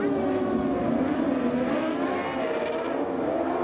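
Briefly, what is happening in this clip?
A pack of dwarf cars, small motorcycle-engined dirt-track race cars, running in formation on the track.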